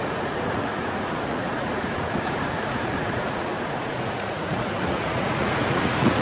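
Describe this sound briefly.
Steady rushing wind noise on the microphone.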